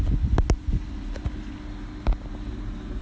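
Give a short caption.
A steady low rumbling hum with several soft thumps and sharp clicks, typical of a phone being handled.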